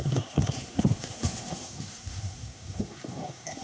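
Irregular low knocks and thumps with soft rustling, loudest about a second in: handling noise on a stand microphone as it is moved and set in place.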